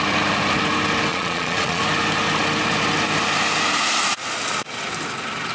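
Isuzu dump truck's diesel engine running steadily while the raised bed tips, then a louder rushing swell of crushed stone sliding out of the tailgate about three and a half seconds in. The sound then drops suddenly to a quieter engine hum.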